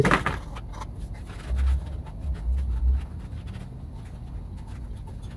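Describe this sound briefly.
A shop towel wiping and scrubbing the metal water pump base of a Mercury Force 120 HP outboard's lower unit: soft rough rubbing with many small scratchy ticks.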